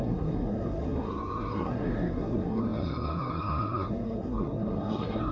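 Intamin steel roller coaster train running at speed, heard from on board: a steady rush of wind and track rumble. Riders let out long, high screams three times over it.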